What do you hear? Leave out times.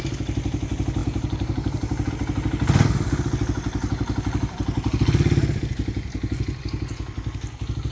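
Small motorcycle engine running with an even low pulse, swelling louder a few times.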